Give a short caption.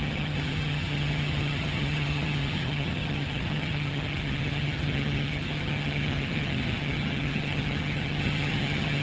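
Single-engine light aircraft's piston engine and propeller droning steadily in flight, heard from inside the cabin.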